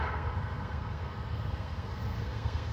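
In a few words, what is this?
train horn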